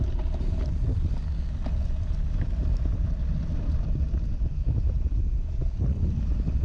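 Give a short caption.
Wind buffeting a bike-mounted camera's microphone and mountain-bike tyres rumbling over a dirt trail, with a steady hum and scattered small ticks and crackles from the ground.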